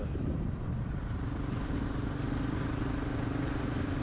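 Motorcycle engine running at a steady road speed: a continuous drone with road noise, its tone becoming more distinct about a second in.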